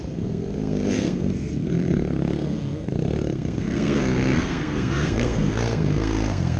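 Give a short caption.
Motocross dirt bike engines revving hard and backing off over and over as the bikes take the jumps, the pitch rising and falling with each throttle blip.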